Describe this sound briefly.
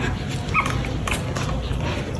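Newborn golden retriever puppies squealing at their mother moving beside them.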